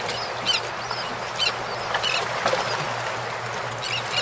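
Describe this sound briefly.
Small birds chirping repeatedly over quiet rural background noise.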